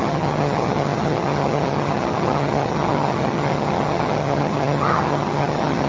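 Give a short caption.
Steady rushing of a waterfall pouring into a rock pool, an even wash of water noise with no change in level.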